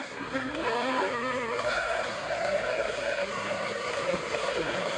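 Racing quadcopter's brushless motors and propellers whining, heard from the onboard camera. The pitch drops sharply just after the start, then climbs back and holds nearly steady through the rest, over a rushing noise.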